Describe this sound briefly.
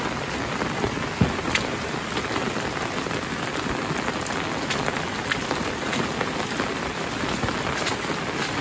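Steady rain falling on the ground and roofs.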